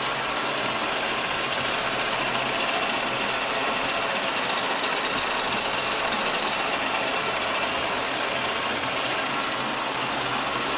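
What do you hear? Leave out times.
Universal milling machine running steadily as an end mill cuts a radial shoulder in a workpiece on a rotary table: an even machine whir with several held tones that does not change.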